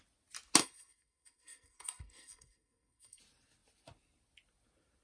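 A plastic Panasonic portable cassette player being handled and set down on a cloth-covered table. There is a sharp click under a second in, a soft thump with a brief rustle about two seconds in, and a lighter click about four seconds in.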